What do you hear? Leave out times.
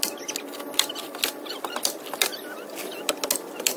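Hand staple gun firing staples through a tarp into wooden pallet boards.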